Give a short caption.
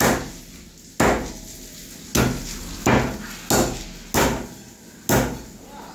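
Heavy cleaver chopping chicken leg pieces on a wooden log chopping block.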